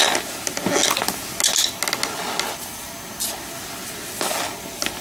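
Soft scuffs, clicks and rustles of a Siamese kitten moving across a hard floor and onto a towel. The loudest is a rustle right at the start, with a cluster of clicks about one and a half seconds in.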